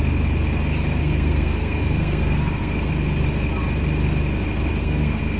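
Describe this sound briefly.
Scania N230UD double-decker bus's five-cylinder diesel engine idling, heard from a passenger seat inside the bus: a steady low hum with a gentle pulse, over which runs a steady high-pitched whine.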